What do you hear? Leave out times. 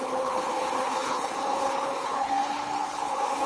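Handheld immersion blender running steadily, its motor whining at a constant pitch as it blends a thin milk-and-flour mixture in a plastic cup.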